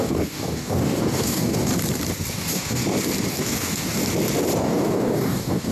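Wind buffeting a phone's microphone: a loud, uneven low rumble that surges and dips.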